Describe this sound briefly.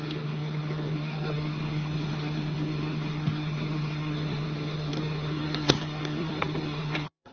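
Refrigerator running with a steady low hum, heard from inside the fridge.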